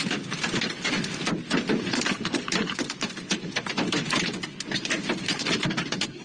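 Hail and heavy rain pelting a car's roof and glass: a dense, irregular clatter of sharp hits over a steady rushing noise.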